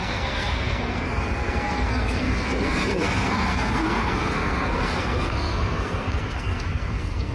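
Street traffic beside a pavement: a car drives past, swelling to its loudest about two and a half seconds in, over a steady low rumble.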